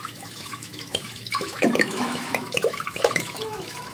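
Milk pouring in a steady stream into a cooking pot half full of milk, splashing, with a few short gurgles about two to three and a half seconds in.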